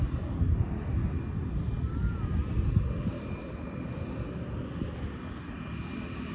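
Floatplane's propeller engine running on the water, a steady drone that is a little louder in the first half.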